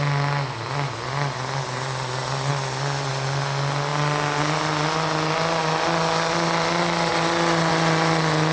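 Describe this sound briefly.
Dodge Ram 3500 dually's Cummins diesel engine running hard at full throttle while pulling a weight sled.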